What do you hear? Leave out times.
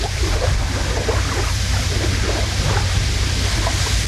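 Strong wind blowing over the microphone with a steady rumble and hiss, and waves lapping at the reservoir shore.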